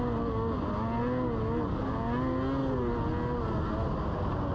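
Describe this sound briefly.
Lynx RS 600 snowmobile's two-stroke engine running under way.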